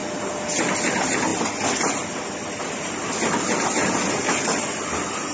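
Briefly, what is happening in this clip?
Automatic partition assembly machine for corrugated cardboard dividers running.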